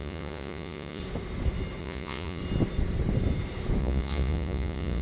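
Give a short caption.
An engine running steadily with a constant hum.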